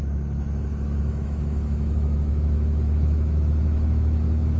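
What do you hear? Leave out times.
5.9 Cummins turbo diesel with an aftermarket S&B intake, heard from inside the truck's cab while cruising: a steady low engine drone with intake noise, building slightly in level.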